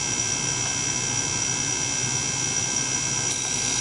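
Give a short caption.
Small liquid-circulation pump and ultrasonic cleaning bath running together: a steady low hum under hiss.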